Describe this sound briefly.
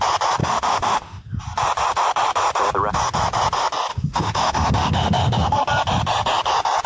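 Spirit box radio scanner sweeping through stations.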